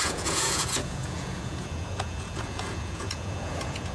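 Box-cutter blade scraping and slicing through a cracked rubber exhaust hanger for about a second, then a few faint sharp clicks.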